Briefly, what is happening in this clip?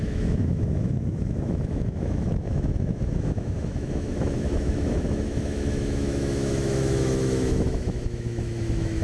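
Small boat's outboard motor running at speed with wind buffeting the microphone.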